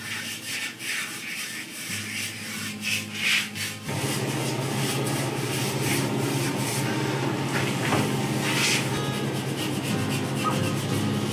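Paint brushes stroking penetrating epoxy onto white oak slats, a repeated bristle rubbing on wood. From about three and a half seconds in it becomes a steadier, louder wash with low held tones underneath.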